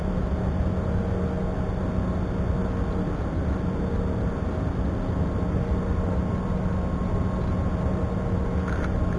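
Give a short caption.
Cabin noise of an Embraer regional jet taxiing with its turbofan engines at low taxi power: a steady rumble with a few held engine tones, heard inside the cabin.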